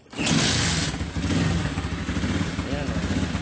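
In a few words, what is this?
motorcycle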